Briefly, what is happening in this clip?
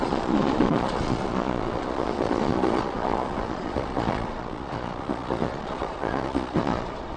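Running noise inside a Yamanote Line electric train at speed.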